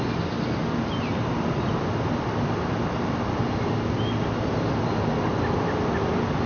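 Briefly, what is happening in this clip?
Outdoor ambience: a steady low rumble and hiss with a few faint, short bird chirps scattered through.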